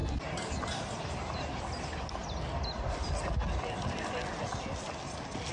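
Outdoor café terrace ambience: indistinct chatter of people at the tables, with irregular footsteps on a gravel path and a few low thumps at the start and again about three and a half seconds in.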